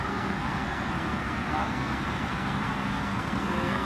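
An engine running steadily: a constant low rumble with an even hum.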